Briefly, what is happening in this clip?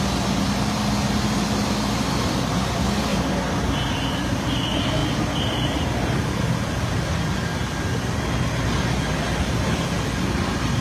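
Fire trucks' diesel engines running steadily, a loud even rumble.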